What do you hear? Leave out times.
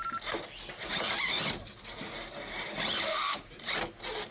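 Small electric motor of a scale RC rock crawler whirring in short bursts as it is driven over the course, with scattered clicks and scrapes between the bursts.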